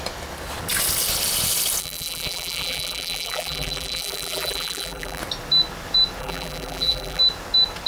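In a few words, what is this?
water pouring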